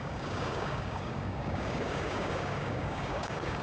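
Lake Huron's small waves washing on a sandy beach, a steady rush with wind on the microphone; a faint click near the end.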